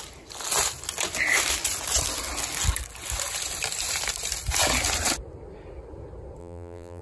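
Dry leaf litter and twigs crackling and crinkling, with many sharp snaps, as they are moved and handled close to the microphone. The sound stops abruptly about five seconds in, leaving a faint outdoor hush.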